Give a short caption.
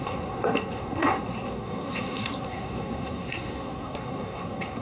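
Close-miked chewing and biting of samosas: scattered soft crunches and wet mouth clicks.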